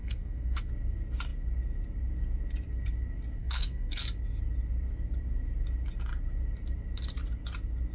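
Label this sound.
seatpost parts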